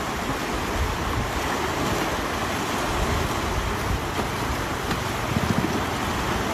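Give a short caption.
Swollen, fast-flowing muddy river rushing steadily, with a few louder low thumps now and then.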